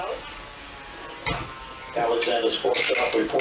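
A single sharp click of plastic Lego pieces being pressed together, then a voice speaking in the second half.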